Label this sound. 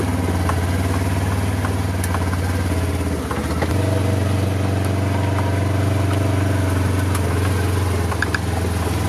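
vehicle engine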